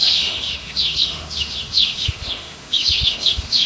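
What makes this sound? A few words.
bird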